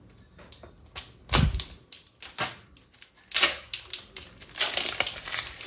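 Scissors snipping and plastic packaging clicking and crackling as a plastic tomato keeper is cut free and handled. A single louder thump comes about a second in, and a longer stretch of crinkling comes near the end.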